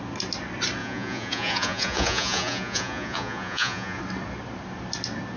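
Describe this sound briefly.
Computer keyboard typing and mouse clicks.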